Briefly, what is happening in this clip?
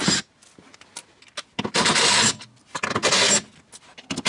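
Cordless drill/driver running in about a dozen short bursts, spinning out the Torx screws that hold a plastic underbody panel.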